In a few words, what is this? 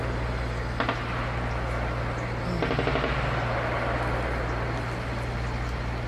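machine gun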